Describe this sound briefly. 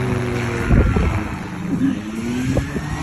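Paramotor trike's engine and propeller running, the pitch wavering.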